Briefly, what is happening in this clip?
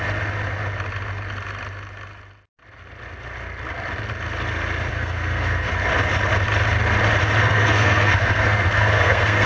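Motorcycle engine running steadily at cruising speed, with wind rushing over the microphone.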